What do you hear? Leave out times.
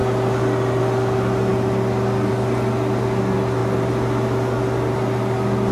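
Steady, unbroken machine hum of spray-booth equipment running, a constant motor drone with a fan-like rush of air over it.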